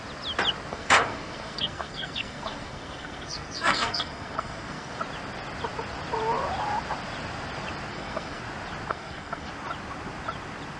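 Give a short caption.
Backyard hens clucking on and off.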